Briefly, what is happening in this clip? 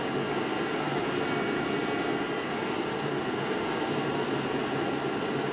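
DCZ70 flatbed oscillating-knife cutting machine running as its cutting head works across a sheet of board.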